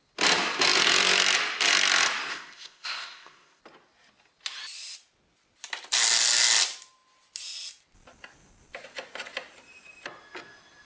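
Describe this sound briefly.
Cordless drill-driver running in short bursts to undo the sway bar bracket and control arm bolts, with a hand ratchet clicking and metal tools knocking in between.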